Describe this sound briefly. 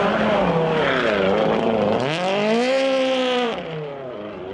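World Rally Cars' turbocharged four-cylinder engines at full racing pace, the engine note repeatedly climbing through the revs and dropping at gear changes and braking, with several cars passing in turn.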